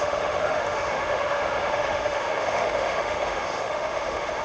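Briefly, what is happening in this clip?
Steady outdoor background rumble and hiss, with faint high ticks of insects now and then.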